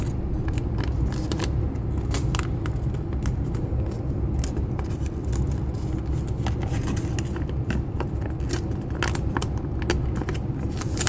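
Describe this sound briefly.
Origami paper being folded and creased by hand.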